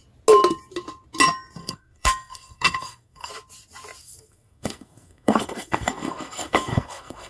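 Stainless steel tumbler and its lid clinking and knocking together as they are handled and the lid is put back on, a few strikes ringing briefly. Near the end comes a rustle of the cardboard box as the tumbler is slid back in.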